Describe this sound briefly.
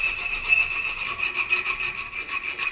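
Hand files rasping on a brass knife guard clamped in a steel vise.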